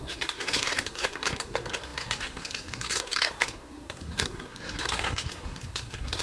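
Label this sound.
footsteps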